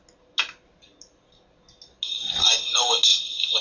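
A single click, then about a second and a half of near silence, then a man's speech resuming over a steady high-pitched hiss.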